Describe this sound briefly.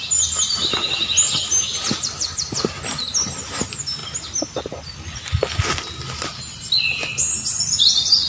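A bird singing.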